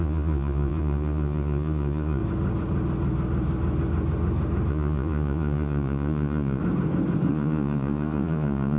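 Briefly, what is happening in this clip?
A narrowboat's diesel engine running steadily at cruising speed.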